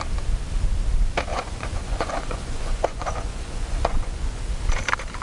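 Green plastic clip-lid geocache container being handled: it scrapes on rock and gravel as it is pulled out and set down, and its plastic lid clips snap open. About six short, sharp clicks and scrapes are spread through, over a steady low rumble.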